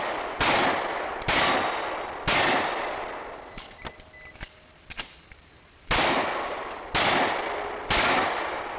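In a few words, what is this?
gunshot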